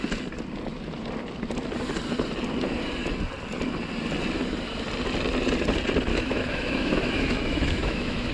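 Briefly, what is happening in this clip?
Mountain bike riding down a dirt trail: tyres rolling over dirt and the bike rattling over bumps, with wind on the microphone.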